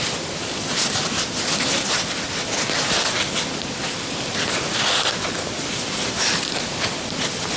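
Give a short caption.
Crochet hook working yarn: soft rustling and scratching as the yarn is drawn through the stitches, with a few sharp clicks from the hook.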